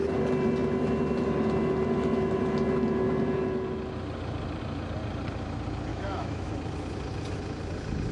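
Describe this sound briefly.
Volvo BL70B backhoe loader working its digging arm, its engine running steadily with a loud steady whine.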